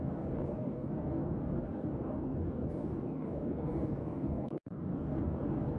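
Steady cabin drone of a Boeing 737 in flight, the low rush of engines and airflow heard from a window seat. About four and a half seconds in, the sound breaks off for an instant at a cut in the recording, then resumes unchanged.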